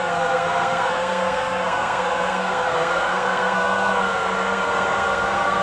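FPV drone's brushless motors and propellers whining, the pitch sagging and rising with the throttle, dipping about two and a half seconds in.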